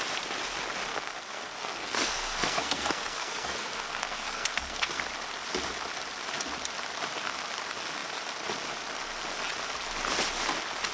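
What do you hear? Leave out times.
Rain falling.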